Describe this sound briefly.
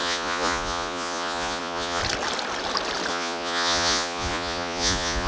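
Shallow mountain river running over rocks.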